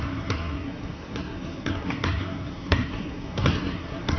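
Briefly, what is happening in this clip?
A basketball bouncing and being dribbled on a hardwood gym floor, a run of irregular sharp thuds, with short high-pitched squeaks of sneakers on the court in between. A steady low hum runs underneath.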